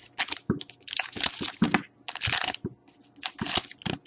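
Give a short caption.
Foil trading-card packs being snipped open with scissors and handled, a run of short, irregular crinkling and crackling rustles of the wrappers.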